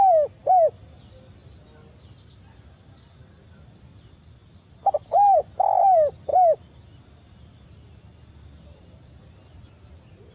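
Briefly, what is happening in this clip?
Spotted dove cooing.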